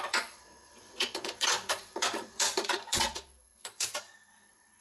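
Sharp clicks and taps of a metal utensil knocking against a steel plate, about a dozen over the first four seconds, with a dull low thump about three seconds in.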